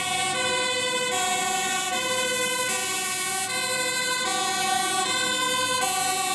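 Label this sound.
fire engine siren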